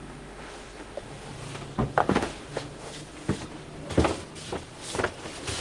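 A string of sharp knocks and thumps on a wooden office desk, starting about one and a half seconds in and coming at uneven gaps of about half a second, as a rubber stamp and other desk items are handled, with paper rustling near the end.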